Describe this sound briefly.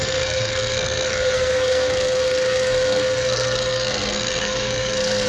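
CNC woodworking lathe running, spinning a wooden billiard-table leg against its cutter, with a steady motor whine over continuous machine and cutting noise.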